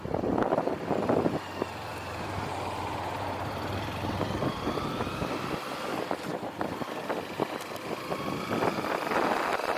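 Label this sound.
motorcycle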